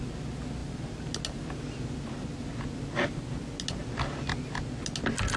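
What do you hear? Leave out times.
Typing on a computer keyboard: scattered keystrokes.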